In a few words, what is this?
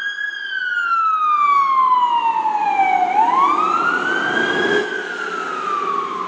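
siren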